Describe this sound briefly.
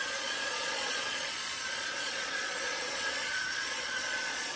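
Machine tool cutting metal: a steady high squeal over a harsh grinding noise.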